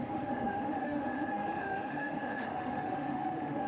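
A 1926 Whitcomb 4-ton storage battery locomotive's electric traction motor and gearing running under load, drawing about 40 amps: a steady whine over a rumble, with a single click about two and a half seconds in.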